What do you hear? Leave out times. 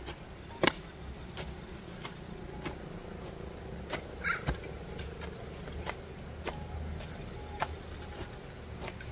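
Insects, such as crickets, keeping up a steady high-pitched trill over a quiet background, with a few faint sharp knocks scattered through it.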